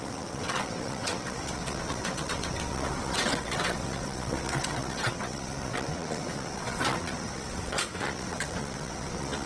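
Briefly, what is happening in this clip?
JCB 3DX backhoe loader's diesel engine running steadily as the backhoe digs, with irregular sharp clanks and knocks of the bucket against rocks and stones.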